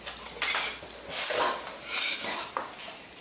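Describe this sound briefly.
Chocolate Labrador retriever reverse sneezing: short, sharp noisy pulls of air through the nose in scattered bouts.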